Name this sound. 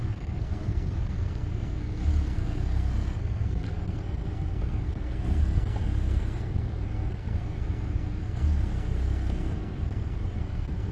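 ambient rumble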